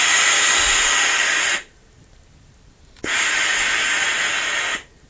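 Philips GC 8620 steam generator iron shooting pressurised steam from its boiler: two steady hissing blasts of about two seconds each, starting and cutting off sharply, with a pause of about a second and a half between them.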